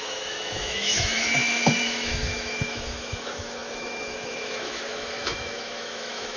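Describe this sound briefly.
iRobot Roomba Combo j7+ robot vacuum running, a faint steady motor whir with a few light clicks and knocks.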